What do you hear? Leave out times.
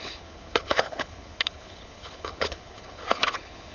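A knife and metal fork clicking and scraping against a small frying pan as sausages are cut in it.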